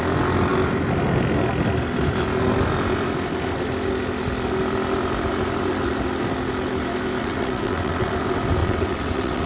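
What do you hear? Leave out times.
A vehicle's motor running steadily at an even pitch while travelling over an asphalt road, with a constant rushing noise from the ride.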